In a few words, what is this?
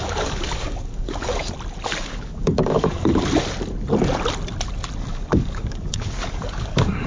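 water splash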